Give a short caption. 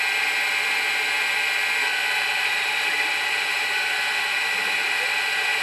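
Metal lathe running with its chuck spinning while the stepper motors of a bolt-on CNC table feed the tool through an automated turning pass: a steady mechanical whir with several high, steady whining tones.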